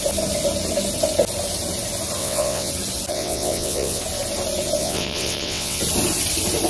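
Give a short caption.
Bathroom mixer tap running steadily into a sink, with splashing as hands scoop water onto a face.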